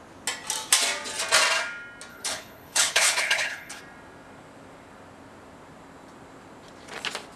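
Loose steel parts of a Weber Jumbo Joe kettle grill clinking and rattling against its enamelled steel lid as the lid vent damper and handle are fitted: a string of sharp metallic clinks with brief ringing, from about a half to four seconds in, then quiet.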